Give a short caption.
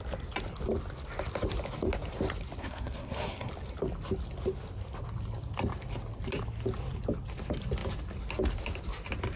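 Shepsky puppies licking and lapping ice cream from their bowls: irregular wet smacks and clicks.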